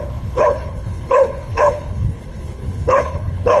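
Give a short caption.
A dog barking repeatedly: short, separate barks in irregular runs.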